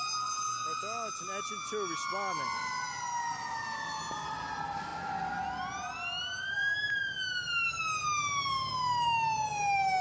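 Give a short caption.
Fire engine siren wailing up and down in repeated sweeps as the truck approaches.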